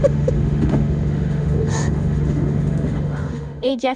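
Steady low engine hum with faint chatter over it; it cuts off abruptly just before the end.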